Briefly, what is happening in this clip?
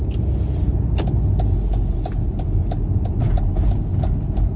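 Steady low rumble of a car on the move, heard from inside the cabin, with a few short knocks scattered through it.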